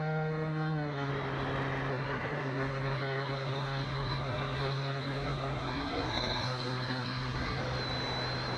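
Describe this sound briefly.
RC model Cessna 350's motor and propeller running hard, heard from a camera on the wing: a steady high whine over heavy propeller and wind rush.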